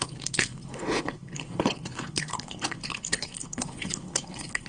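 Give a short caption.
Close-miked wet chewing of instant gomtang ramen noodles in beef-bone broth, a steady run of small clicks and smacks.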